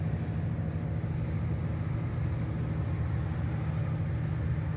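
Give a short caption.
Engine and road noise inside the cab of a lorry cruising at motorway speed: a steady low drone.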